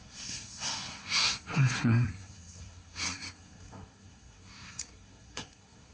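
Greyhound's breathy snorts through the nose, with two short low grunts about two seconds in, the loudest moment; a single sharp click near the end.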